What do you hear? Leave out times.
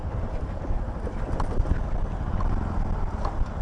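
Motorcycle running at riding speed, with steady engine rumble and road noise over a rough gravel road.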